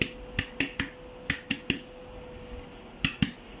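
Hand tapping a tipped-up mixing bowl to knock the last of the flour out: a series of short, sharp taps in small groups.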